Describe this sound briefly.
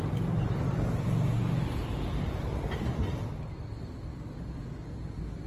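Articulated city tram passing close by.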